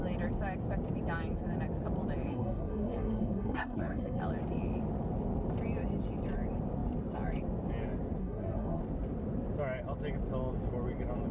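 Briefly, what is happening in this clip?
Steady low rumble of a moving vehicle, with indistinct voices over it.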